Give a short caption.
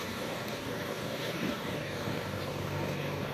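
Heavy diesel engine of a tractor or backhoe loader running steadily under way.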